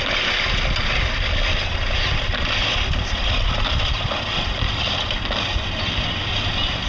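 Wind on the microphone outdoors: a steady low rumble and hiss, with faint scattered clicks.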